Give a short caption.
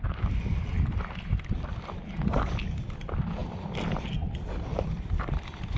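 Wind rumbling on the microphone, with scattered light clicks and knocks.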